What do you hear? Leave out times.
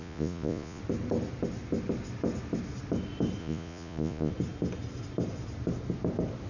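Marker pen writing on a whiteboard: a run of short, irregular strokes and taps as the letters of a heading are drawn.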